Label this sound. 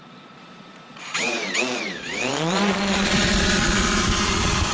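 drone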